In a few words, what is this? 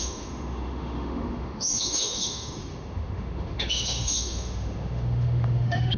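monkey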